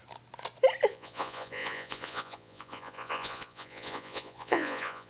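Yellow Labrador retriever playing with and mouthing a rubber chew toy: irregular clicks and rustles from its mouth, the toy and its collar tags, with two short falling whines, about half a second in and near four and a half seconds in.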